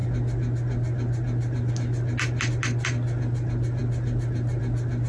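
Four quick, light clicks of small hard objects tapping together, all within under a second about two seconds in, over a steady low hum.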